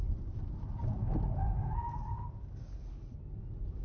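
Cupra Born electric hatchback cornering hard, heard from inside the cabin: a steady low rumble of road and tyre noise, with a rising tyre squeal lasting about a second and a half in the middle.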